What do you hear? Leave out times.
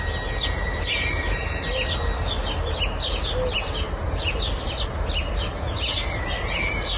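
Small birds chirping busily and continuously, over a low steady rumble.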